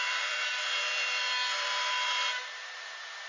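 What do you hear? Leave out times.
Router spindle of a Lee Hyun multi-wood CNC machine running with a steady high whine, its bit milling a groove and dentil cuts into a wooden moulding.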